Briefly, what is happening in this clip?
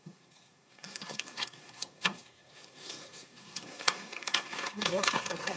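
A paper-and-plastic autoclave sterilization pouch rustling and crinkling as steel manicure nippers are laid into it by gloved hands.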